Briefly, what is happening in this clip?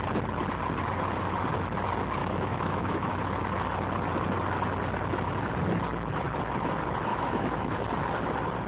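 TVR Wedge's Rover V8 burbling on the move, heard from inside the car.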